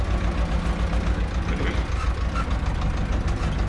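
Tractor diesel engine working in the field, heard from inside the cab: a steady, low, pulsing rumble.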